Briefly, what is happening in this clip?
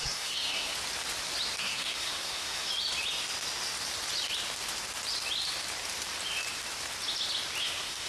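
Rain falling steadily on garden shrubs and conifers, with scattered drip ticks, while small birds chirp over and over.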